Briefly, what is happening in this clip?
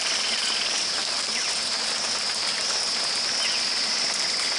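Rainforest ambience: a steady, high-pitched insect drone over the light patter of rain, with a few faint, brief calls here and there.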